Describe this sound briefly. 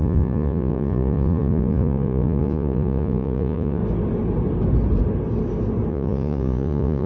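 Car driving at steady speed: a low road and engine rumble, with a faint whine that slowly rises in pitch.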